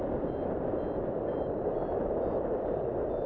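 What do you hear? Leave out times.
Steady, loud rush of wind buffeting the camera's microphone as a tandem paraglider flies through the air.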